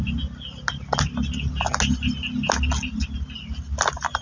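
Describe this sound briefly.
Sharp little clicks and crackles of a plastic feed sack as a baby monkey pats and scrambles across it: a few single clicks.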